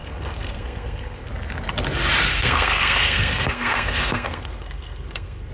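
Liquid-filled plastic drink bottles crushed under a car tyre: a sharp pop about two seconds in as one bursts, a hiss of liquid spraying out, then a few sharp cracks of plastic splitting.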